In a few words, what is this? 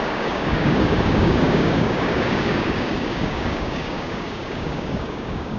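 ocean waves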